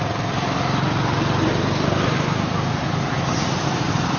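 A motor vehicle engine running, a steady low drone that swells a little near the middle.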